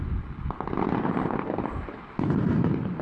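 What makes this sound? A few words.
fireworks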